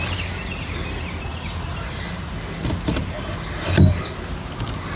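A wooden flagpole knocking into a white plastic wall-mounted flag bracket: a light knock about three seconds in, then one sharp knock about four seconds in as the pole seats in the holder.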